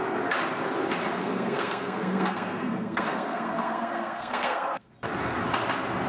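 Skateboard wheels rolling on concrete, broken by sharp clacks of the board hitting the ground every second or so. The sound cuts out for a moment about three quarters of the way in.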